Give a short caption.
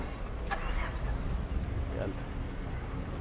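City street traffic: a steady low rumble of passing cars and buses.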